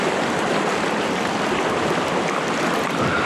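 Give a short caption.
Steady rush of fast river current flowing around the angler, an even wash of moving water.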